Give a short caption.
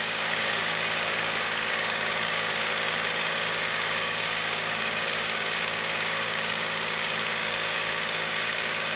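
Compact tractor's engine running steadily at an even, low speed, without revving.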